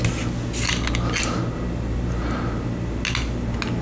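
A few faint, sharp clicks from an Esterbrook Estie fountain pen's spring-loaded cap as it is pushed in, twisted and pulled off: three spaced clicks in the first second and a half, then a quick double click near the end, over a low steady hum.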